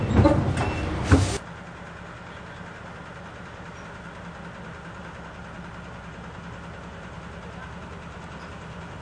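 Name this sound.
diesel locomotive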